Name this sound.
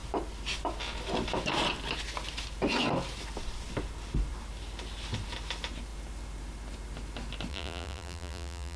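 carving knife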